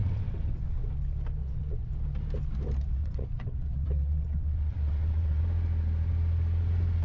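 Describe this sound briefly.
Jeep Wrangler JK engine running at low speed on a rough dirt trail, its low rumble rising and falling with the throttle.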